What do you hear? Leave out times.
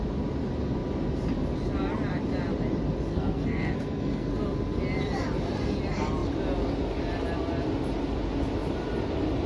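Steady running noise of a passenger train in motion, heard from inside the carriage: a continuous low rumble of wheels on rails with no let-up.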